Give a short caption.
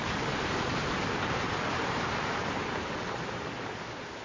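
Slightly choppy sea.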